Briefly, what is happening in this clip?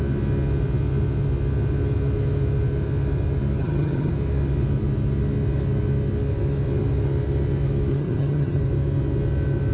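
Boeing 757-200 cabin noise: the jet engines and airflow make a steady, even rumble with a few constant whining tones on top, heard from inside the cabin.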